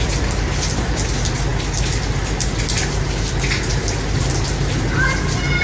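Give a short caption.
Wet snow and drips pattering onto surfaces: a steady hiss with scattered ticks of drops.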